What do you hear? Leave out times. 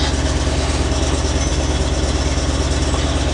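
Compact TYM tractor's diesel engine running steadily at idle, with a few light knocks.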